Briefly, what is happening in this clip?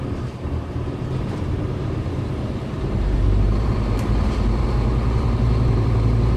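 Scania OmniCity bus heard from inside the passenger saloon while it drives: the engine runs steadily under load with road noise, and its note shifts a few times as the bus speeds up and changes gear.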